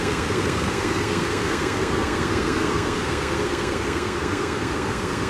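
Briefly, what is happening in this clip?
Hurricane wind blowing steadily: a continuous rushing noise through the trees and across the microphone.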